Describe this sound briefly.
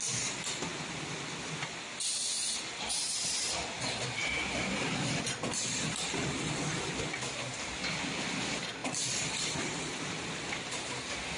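Plywood core veneer composer running with a steady mechanical clatter of its feed rollers and chains. Several short bursts of hiss cut through.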